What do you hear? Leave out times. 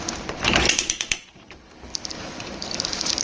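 Ratcheting pipe threader with a 1/2-inch NPT die clicking as its handle is worked while the die cuts the last threads on the pipe.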